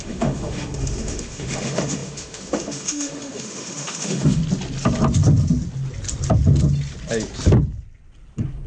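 Background chatter: several people talking indistinctly in a room. The sound briefly drops away about seven and a half seconds in, then the talk returns.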